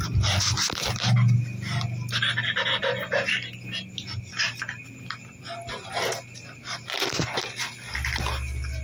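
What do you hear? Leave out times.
Eight-day-old puppies stirring and nursing at their mother.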